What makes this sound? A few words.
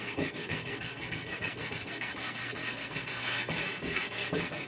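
hand sanding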